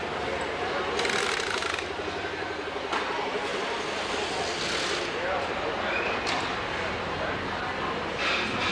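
Warehouse background noise: a steady machine drone with indistinct voices, broken by three short bursts of hiss and a couple of sharp knocks.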